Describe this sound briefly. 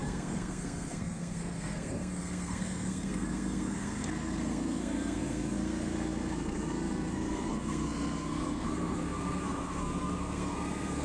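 Motorcycle engine running steadily under way.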